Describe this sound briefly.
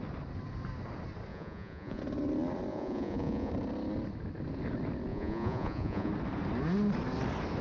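Motocross bike engine revving up and down hard through the gears as it races over a dirt track, heard from on the bike.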